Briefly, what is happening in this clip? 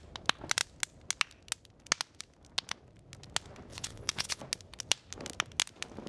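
Wood fire crackling, with frequent sharp, irregular pops as a teepee of split kindling catches and its flames grow, over a low steady rush.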